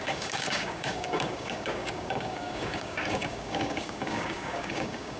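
Irregular light clicks and taps of small metal parts being handled and fitted by hand on a workbench, with a sharper click about half a second in.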